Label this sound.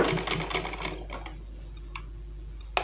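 sewing machine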